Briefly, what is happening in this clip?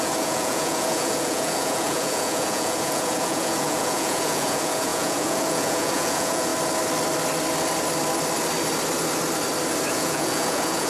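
Helicopter's turbine engine and rotor running steadily, a constant high whine over a loud rushing noise.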